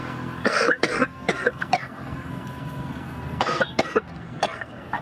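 A young man coughing in two fits, about a second in and again near four seconds. The cough comes from a cold of two days that has left his throat full of phlegm.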